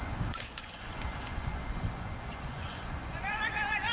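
A single sharp crack of a softball being struck, about half a second in, during outfield fly-ball practice, over a steady low rumble. Near the end comes a short wavering high call.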